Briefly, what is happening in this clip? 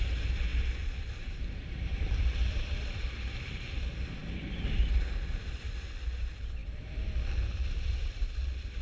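Wind buffeting the microphone of a skier's camera, mixed with the hiss and scrape of skis carving on groomed snow.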